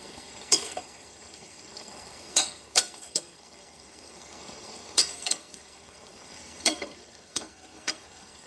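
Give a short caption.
Pork braising in a pan on the stove, sizzling steadily.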